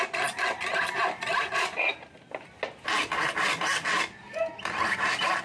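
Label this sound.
hand tool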